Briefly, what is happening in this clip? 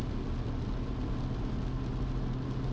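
Car engine and tyre noise on a wet road, heard from inside the car.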